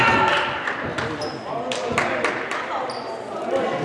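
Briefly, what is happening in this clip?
Basketball bouncing on a hardwood gym floor during play, with many short strikes.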